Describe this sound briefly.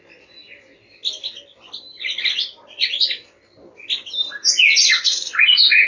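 A mixed chorus of goldfinches, greenfinches and siskins singing, a steady run of rapid twittering and chirping phrases.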